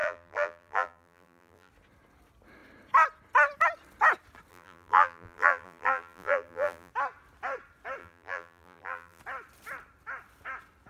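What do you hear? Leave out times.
A dog barking over and over.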